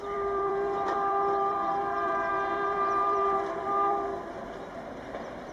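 Twin-tone horn of a WAP-4E electric locomotive sounding one long blast of about four seconds as the train approaches, cutting off about four seconds in, after which the train's running noise carries on.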